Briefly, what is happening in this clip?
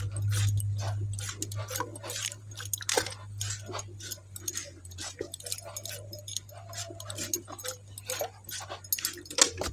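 Milk squirting into a steel bucket as a cow is milked by hand: short squirts, one after another at an uneven pace, with light metallic clinks.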